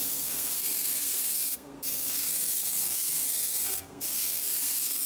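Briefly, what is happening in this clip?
Airbrush spraying paint onto a metal cube frame in a run of hissing bursts: two short ones.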